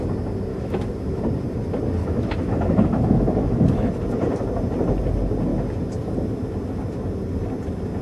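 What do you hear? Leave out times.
Eurostar high-speed train running at speed, heard from inside the carriage: a steady low rumble of wheels on track.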